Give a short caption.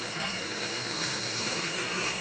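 F-35B jet engine running on the flight deck with a steady high whine.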